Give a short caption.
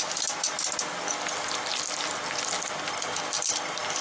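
Cooking oil heating in a frying pan on a gas burner, crackling and spitting in scattered sharp pops.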